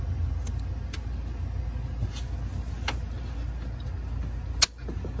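Scattered sharp metal clicks and clinks from a socket and bit being worked onto an ignition coil bolt, the loudest about four and a half seconds in. Under them runs a steady low rumble.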